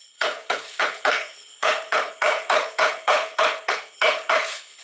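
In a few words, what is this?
hammer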